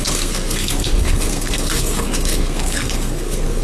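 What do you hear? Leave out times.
Eating at a table: scattered small clicks and crackles of food and utensils in a bowl.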